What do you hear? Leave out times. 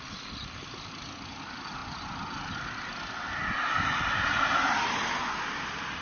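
Wind rumbling on the microphone of a camera carried on a moving bicycle.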